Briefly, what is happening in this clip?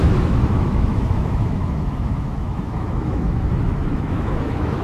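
Small sea waves breaking and washing up a pebble beach.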